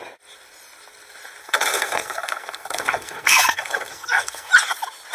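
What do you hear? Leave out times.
Board and hollow plastic barrels clattering and knocking as a rider rolls across the barrels and crashes onto the grass.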